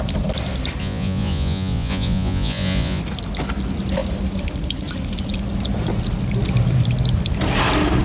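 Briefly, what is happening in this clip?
Water pouring and trickling from a pipe into a pit of sand, over a steady low rumble.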